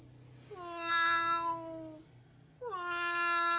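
Domestic cat meowing in long, drawn-out calls: one trailing off just after the start, a second lasting about a second and a half, and a third beginning near the end. Each call dips slightly in pitch at its onset and then holds level.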